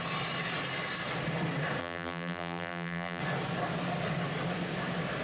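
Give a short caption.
N gauge model trains running on an exhibition layout.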